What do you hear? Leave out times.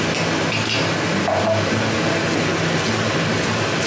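Food-prep handling sounds: cooked pasta tipped from a plastic colander into a plastic bowl, and a wooden spoon stirring and knocking against the bowl, with scattered short clicks and knocks.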